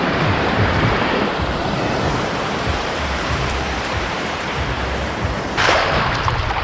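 Shallow surf washing in over sand close to the microphone: a steady wash of water, with a louder surge of a breaking wave about six seconds in.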